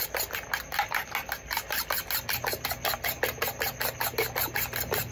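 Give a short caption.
Eggs being beaten by hand in a bowl.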